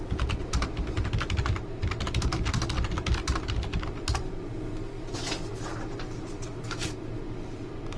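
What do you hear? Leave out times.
Typing on a computer keyboard.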